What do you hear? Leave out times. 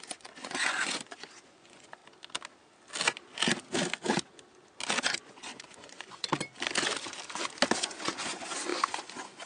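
Cardboard parcel being unboxed: packing tape slit with a craft knife and pulled away, cardboard flaps handled and brown packing paper crinkled. Irregular scraping, tearing and crinkling noises come in bursts.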